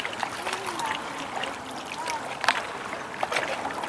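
Steady rush of choppy, wind-stirred river water, with a few faint clicks.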